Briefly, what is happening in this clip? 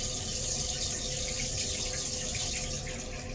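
Stainless-steel railcar toilet flushing.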